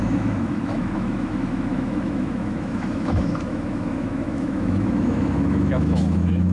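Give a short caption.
Low, muffled rumble of a motor vehicle, heard through a covered camera microphone.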